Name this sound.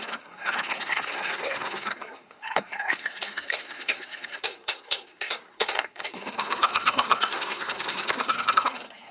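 power tool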